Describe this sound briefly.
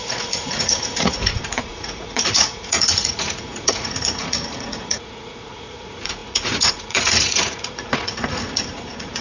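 K'nex ball machine running: plastic balls clicking and clattering along plastic tracks and gear elements in irregular bursts of small knocks, with quieter stretches between.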